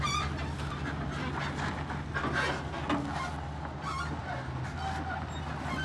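An engine idling with a steady low hum, with birds chirping now and then over it.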